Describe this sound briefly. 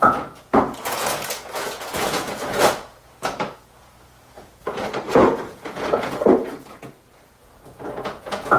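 Paper grocery bags rustling and crinkling as items are pulled out, in irregular bursts, with sharp knocks of items being set down on a countertop.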